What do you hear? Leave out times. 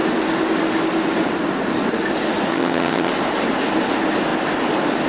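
Diesel locomotive running as the train rolls along the track, heard from the locomotive's outside walkway: a steady engine hum over the noise of wheels on rail.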